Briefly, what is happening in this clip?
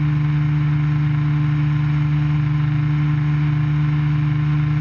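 Ultralight aircraft engine and propeller droning at a steady pitch in level flight, heard from the cockpit with a rush of wind over it.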